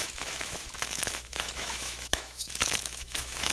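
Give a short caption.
Blocks of blue-dyed and plain gym chalk crushed and crumbled between the hands: a continuous dry crunching and crackling, with a few sharp clicks.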